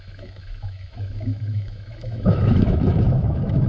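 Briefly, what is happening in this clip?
A scuba diver breathing through a regulator underwater.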